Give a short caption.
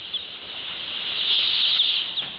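A crowd of day-old chicks peeping all together, a dense, continuous high-pitched chorus of cheeps. It eases off for a while.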